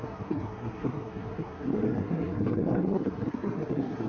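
Wind buffeting the camera's microphone: a loud, gusty low rumble that grows stronger about two seconds in.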